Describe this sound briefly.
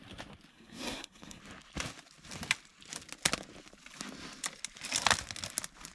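Irregular rustling, crinkling and crunching as a person moves about in snow and brushy branches, with scattered sharp clicks and snaps.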